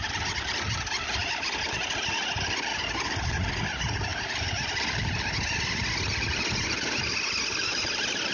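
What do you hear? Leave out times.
Toy RC monster truck's small electric motor and plastic gears whining steadily as it drives through muddy water and mud, with irregular low rumbling underneath.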